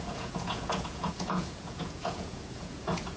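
Light, irregular clicks and taps of wires being handled and pushed into a plastic terminal block on a wooden baseboard, about eight in all, the loudest about a second in.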